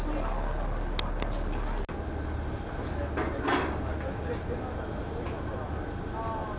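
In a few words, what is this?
bus, aircraft cabin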